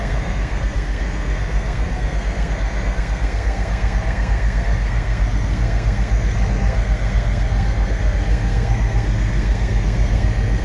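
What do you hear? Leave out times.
Motor boat's inboard engines running at a steady speed while under way, heard from inside the wheelhouse: an even low drone with a steady hum that doesn't change.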